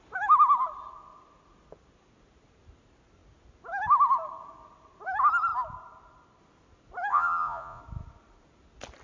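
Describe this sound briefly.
Common loon giving its tremolo call.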